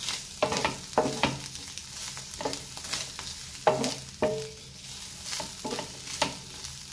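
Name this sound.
stirring pan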